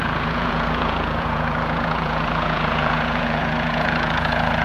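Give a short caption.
Helicopter hovering low overhead, its engine and rotors running with a steady low hum and rushing noise.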